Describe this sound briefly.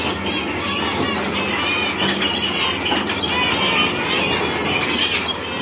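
Many zebra finches calling at once, a continuous chatter of short, rapidly repeated calls.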